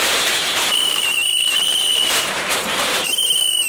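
Backhoe loader's bucket tearing into a small shop's corrugated sheet-metal shutter and roof: a burst of crashing, clattering metal, then high, steady screeching of metal, once for over a second and again more briefly near the end.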